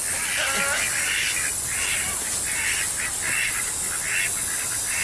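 Poultry calling: a harsh call repeated about seven times, roughly one every three quarters of a second, over a steady high hiss.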